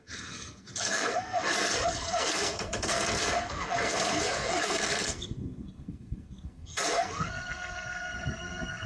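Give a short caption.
Stepper motors of a homemade Arduino-controlled CNC pen plotter driving the pen head. Their whine glides up and down in pitch as the axes speed up and slow down.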